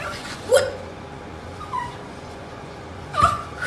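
West Highland white terrier whining in greeting: about four short, high, sliding whines and yips, the sharpest about a second in and two more close together near the end.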